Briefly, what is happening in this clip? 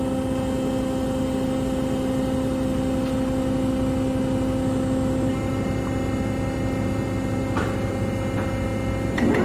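The big Monarch Model 80 engine lathe runs with a steady, multi-tone electrical hum from its 50-horsepower main motor while the spindle is stopped.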